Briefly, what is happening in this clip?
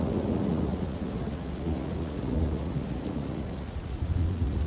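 Heavy rain falling steadily through a thunderstorm, with two long rolls of deep thunder.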